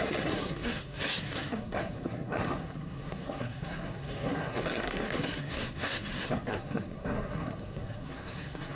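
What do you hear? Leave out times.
A soapy car wash sponge squeezed and kneaded by hand in a basin of foamy dishwashing-detergent water. It makes repeated wet squelches and squishes with crackling suds at irregular intervals, over a faint steady low hum.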